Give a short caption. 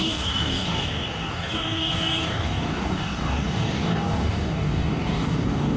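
Motorcycle and scooter engines running as they ride past in a crowded street, mixed with the voices of the crowd.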